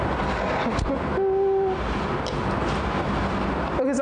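Steady loud low rumbling background noise, like a machine running, with a short steady hummed tone about one and a half seconds in.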